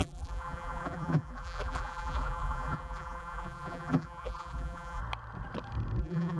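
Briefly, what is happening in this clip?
Steady motor-vehicle road noise.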